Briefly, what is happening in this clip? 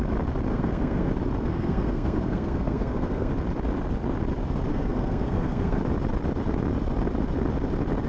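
Kawasaki Versys motorcycle cruising at steady highway speed: a constant rush of wind on the microphone mixed with the engine's steady drone.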